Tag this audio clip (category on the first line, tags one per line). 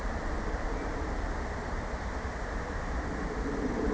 Soundscapes > Nature
soundscape
raspberry-pi
natural-soundscape
alice-holt-forest
nature
phenological-recording
field-recording
meadow